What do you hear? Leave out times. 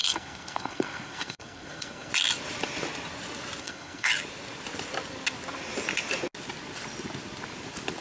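Knife cutting chunks off a potato held over a pan of boiling broth, the pieces dropping in.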